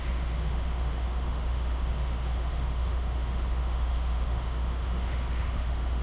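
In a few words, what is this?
machine hum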